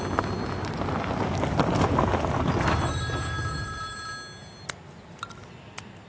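Mobile phone ringtone ringing over a steady rush of street traffic noise. The ringing stops about four seconds in, followed by a few faint clicks.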